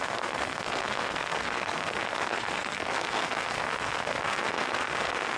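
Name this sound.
rain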